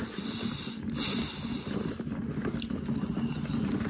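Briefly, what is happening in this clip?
Homemade toy washing machine tumbling a small towel in water.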